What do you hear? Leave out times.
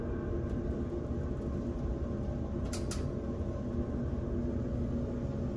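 Clothes dryer running with its exhaust duct disconnected: a steady blower-motor hum with air rushing out of the outlet, pushing great air. This shows the machine itself is fine and the trouble was a clog in the vent.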